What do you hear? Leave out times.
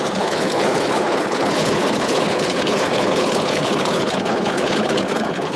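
Dense hail and rain pelting the car's roof and windshield, heard from inside the car as a loud, steady drumming.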